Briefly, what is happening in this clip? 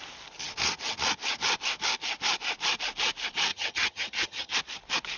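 Hand pruning saw cutting through a pine branch in fast, even strokes, in two runs with a short pause between.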